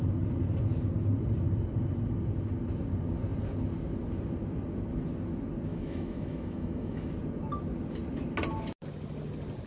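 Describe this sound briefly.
CAF Urbos tram running along the track, heard from the driver's cab: a steady low rumble.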